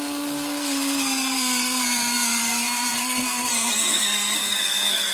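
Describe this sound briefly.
X-ACTO Mighty Mite electric pencil sharpener starting up just after a pencil is pushed in, its motor running with a steady whine while the cutter shaves the pencil.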